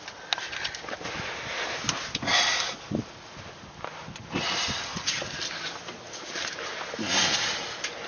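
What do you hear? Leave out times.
Scattered sharp metal clicks and clinks of a breaker bar and extension being fitted to an oil filter wrench and pulled on a stuck oil filter, with a few short hissing rustles between them.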